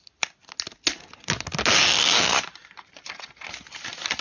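Clear plastic shrink-wrap being torn open and stripped off a watch box. A few sharp crackles come first, then a loud tear lasting about a second, then softer crinkling as the film is pulled away.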